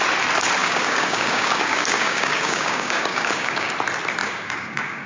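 Audience applauding steadily, slowly dying down. A loud low rumble with knocks starts near the end.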